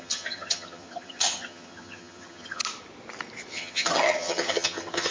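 Orange juice poured from a jug over ice cubes in a tall glass: a few sharp clicks and cracks of the ice, then a louder rough, splashing stretch from about three and a half seconds in.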